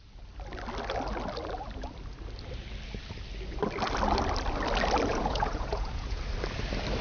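Shallow water lapping and trickling over a pebbly shoreline, fading in from silence, with small irregular splashes and crackles.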